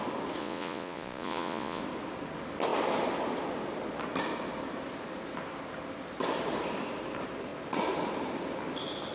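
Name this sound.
tennis ball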